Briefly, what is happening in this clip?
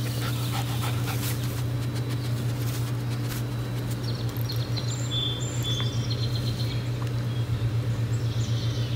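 Outdoor ambience.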